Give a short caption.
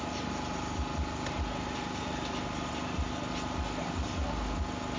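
A heavy cleaver chopping into a young green coconut on a wooden board.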